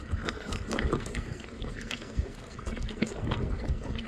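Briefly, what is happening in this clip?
Mountain bike descending a rough, rocky trail.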